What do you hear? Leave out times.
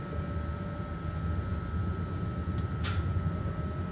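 BB 27300 electric locomotive under way, heard from inside the cab: a steady rumble of the running gear on the track, a constant high tone, and a faint motor whine slowly rising in pitch as the train gathers speed. Three brief sharp noises stand out.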